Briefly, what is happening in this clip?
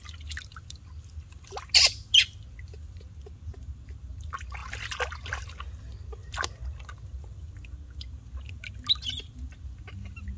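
Hands splashing, scooping and pouring water in shallow water, in irregular splashes and drips.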